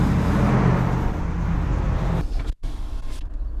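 Steady vehicle noise, a low hum with a hiss, beside a pickup truck; it cuts off suddenly near three seconds in, giving way to the quieter, duller hum of the pickup's cab while driving.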